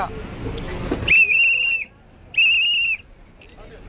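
Two short, shrill whistle blasts about a second apart, each a steady tone lasting under a second: a bus conductor's whistle signalling the driver, heard over the low rumble of the bus.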